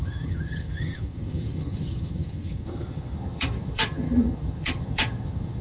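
A few sharp metallic clicks, four in about a second and a half near the end, as a socket and ratchet are worked onto a reverse light switch under a car, over a steady low rumble. A short warbling bird chirp sounds in the first second.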